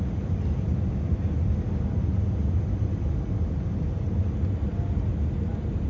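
Airliner cabin noise on the landing approach: a steady low rumble of the jet engines and rushing air, heard from inside the cabin.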